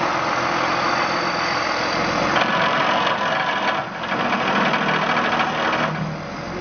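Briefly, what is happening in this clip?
Electric angle grinder grinding a steel bar, a steady whine over grinding hiss.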